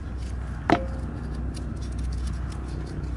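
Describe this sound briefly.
A small kitchen knife peeling a raw potato: a run of soft scraping clicks as the blade shaves off the skin.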